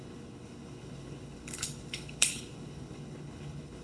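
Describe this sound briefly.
Crab leg shell snapped and cracked apart by gloved hands.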